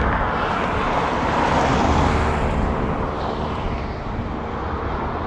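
A vehicle passing on the road, its tyre and engine noise swelling to a peak about two seconds in and then slowly fading away.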